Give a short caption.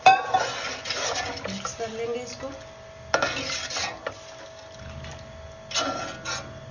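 Steel slotted ladle stirring beef and stock in a stainless steel pot, clanking and scraping against the pot's sides and bottom.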